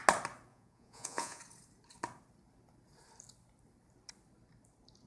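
Plastic fork scraping and knocking in an aluminium foil pie tin: a loud crinkly scrape at the start, another about a second later, then a sharp click and a few lighter ticks.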